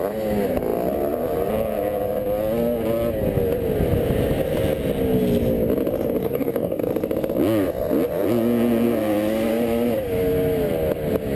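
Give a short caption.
Vintage motocross bike's engine heard from on board while racing on a dirt track, revving up and down under throttle without a break, its pitch rising and falling constantly.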